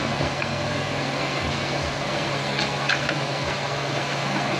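Light metallic clicks and taps as a transfer case's shift fork assembly is worked into line inside the case: one about half a second in, then three close together around three seconds in. Under them, a steady background hum.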